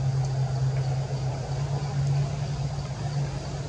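A steady low engine hum at one constant pitch, over a faint background hiss.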